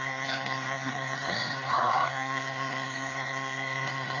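Steady electrical mains hum, with a few faint soft ticks of fingers squeezing and mixing rice and green chilli on a steel plate, and one brief faint tone about two seconds in.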